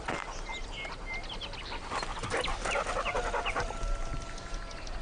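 A dog panting, with brushy rustling and clicks and a few short, high whistled notes.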